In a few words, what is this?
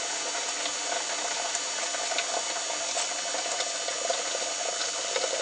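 pouring water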